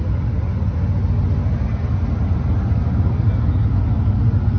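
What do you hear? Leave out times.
Lifted Ford Bronco's engine running with a steady deep note as the truck rolls slowly past at walking pace.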